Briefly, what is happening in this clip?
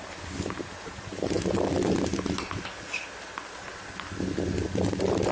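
Tennis ball struck by rackets and bouncing on a hard court.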